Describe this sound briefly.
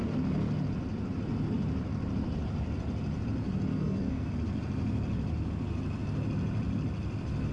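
Hydra-Terra amphibious tour vehicle's engine running steadily under way on water, a low, even drone, with the rush of water from the wake and wind noise over it.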